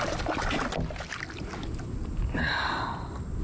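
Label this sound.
paddling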